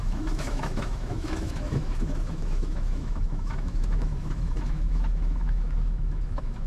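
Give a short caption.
Inside the cab of a Toyota Hilux ute crawling down a rough, steep bush track: a steady low engine and drivetrain rumble, with scattered knocks and rattles as the truck rolls over bumps.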